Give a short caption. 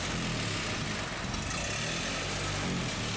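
1926 Ford Model T's original four-cylinder engine idling steadily.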